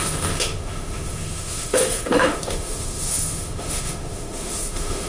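A small product box being opened and its contents handled: light rustling with a few short knocks, the loudest two close together about two seconds in.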